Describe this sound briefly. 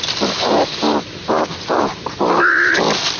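Two male striped skunks fighting, calling out in quick succession.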